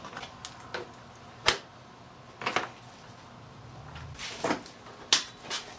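Hard plastic side panel of a Suzuki DRZ-125L dirt bike being unscrewed and pulled off the frame: a handful of sharp plastic clacks and knocks, spaced irregularly.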